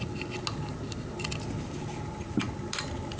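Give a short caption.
Steel hook pick clicking and scraping on the pins inside a Chateau C970 disc padlock's keyway, held under a tension wrench as the pins are lifted one by one.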